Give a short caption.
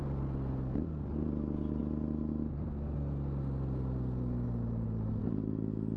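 A Benelli 300 parallel-twin motorcycle engine running under a rider in city traffic.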